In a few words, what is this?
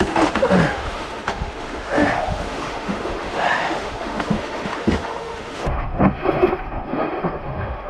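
canoe paddling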